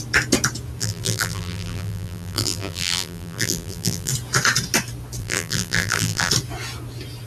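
Typing on a computer keyboard: faint, scattered, irregular keystrokes over a low hum.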